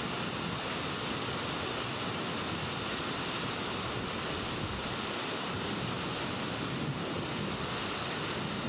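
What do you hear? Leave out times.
Steady, loud rushing of a big whitewater rapid on a mountain river, an even wash of water noise with no breaks.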